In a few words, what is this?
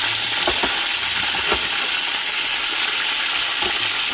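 sizzling pot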